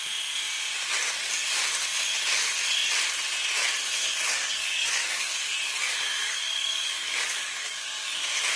Shaver, Cheap Rotary shaver, In hand and in use.
Chin, Beard, Rotary, Buzzing, Clipper, Clean, arm-pit, Buzz, Hair, Battery-Operated, Hum, Shave, Legs, Electric, Hair-cut, Stubble, Shaver